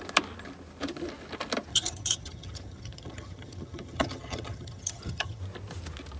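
Screwdriver working screws on a boat engine's plastic PCM computer housing and its metal bracket: faint, scattered small clicks and taps, with a faint low rumble from about three and a half seconds in.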